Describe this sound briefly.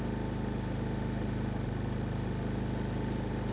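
Harbor Freight Predator 3500 inverter generator's single-cylinder four-stroke engine running at an even, steady speed under a light load from an RV's battery charger and refrigerator.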